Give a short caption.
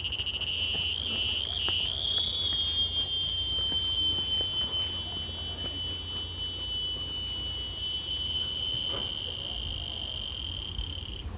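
An insect calling: a continuous high-pitched buzzing whine made of several steady tones.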